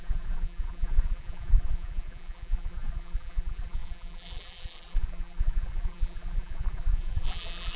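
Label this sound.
cordless drill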